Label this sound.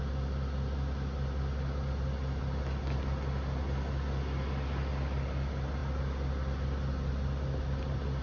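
engine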